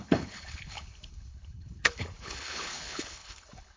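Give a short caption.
Water splashing and sloshing beside a small fishing boat on a lake, where a cast net has just gone out for tilapia.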